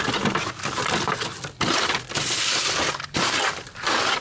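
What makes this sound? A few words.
kindling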